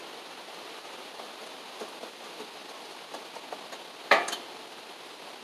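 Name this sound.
grill grate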